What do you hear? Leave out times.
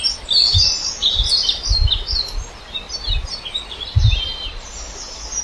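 Several small birds chirping and singing in quick, overlapping phrases.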